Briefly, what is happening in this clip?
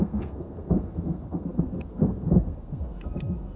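Thunder rumbling over falling rain.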